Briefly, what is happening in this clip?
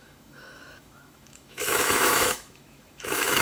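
A person eating noodles from a ceramic bowl with chopsticks, close to the microphone.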